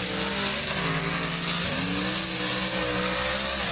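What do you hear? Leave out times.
Off-road 4x4 and buggy engines revving up and down.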